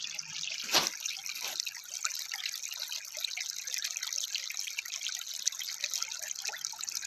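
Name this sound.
flowing water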